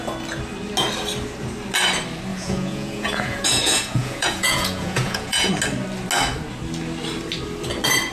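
Metal spoons and forks clinking and scraping against ceramic plates and bowls while people eat: a scattered series of sharp clinks, the loudest about one and a half seconds in.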